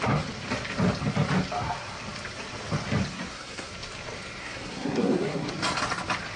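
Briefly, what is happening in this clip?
Breaded cheese frying in hot oil in a skillet: a steady crackling sizzle.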